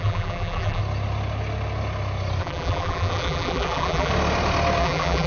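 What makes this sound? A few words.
tractor engine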